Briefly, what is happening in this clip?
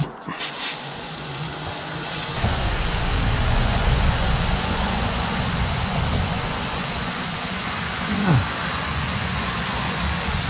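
Aerosol can of engine storage fogging spray hissing as it is sprayed down into an engine's open spark plug holes to coat the cylinders for storage. A few short bursts.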